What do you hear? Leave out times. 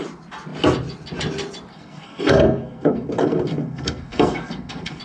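Tools and fittings being handled: a string of knocks, clicks and rattles.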